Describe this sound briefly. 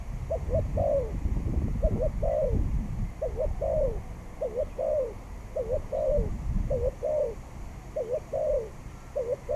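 Spotted dove cooing in a long, steady series of short coos, with gusts of wind rumbling on the microphone.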